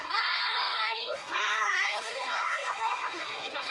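Children's voices calling out long, drawn-out high greetings, likely a stretched-out "hi": two long held calls in the first two seconds, then a shorter call that rises and falls, over other children's chatter.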